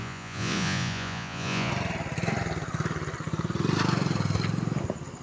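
Swaraj tractor's diesel engine running, a fast even beat of firing pulses that grows louder and softer as the microphone moves around the machine.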